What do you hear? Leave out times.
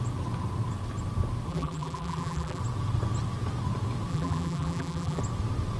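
Outdoor ambience: a steady low rumble and a faint steady hum, with about eight short, very high chirps scattered through.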